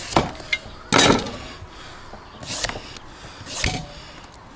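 A cleaver cutting a winter melon on a cutting board: a light tap, then one heavy chop about a second in. It is followed by a few softer scrapes and knocks as the melon is peeled with a hand peeler.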